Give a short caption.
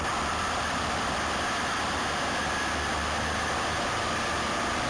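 Suzuki SV650 motorcycle on the move at up to 30 mph, heard from beside its rear drive chain: a loud, steady rush of wind and road noise over the running engine and chain.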